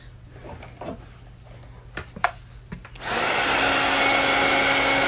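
A few light taps, then a handheld craft heat tool switches on a little over three seconds in and runs with a steady blowing hum, drying freshly applied chalk paste.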